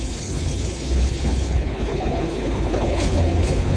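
Steady low rumble of background vehicle noise, with a faint mid-range clatter from about a second in.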